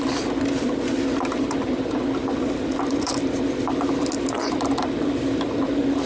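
Scattered small clicks and light metal taps of a screwdriver working out the screws of the key-interlock solenoid on a Hyundai ignition lock housing, with the loose parts handled, over a steady background hum.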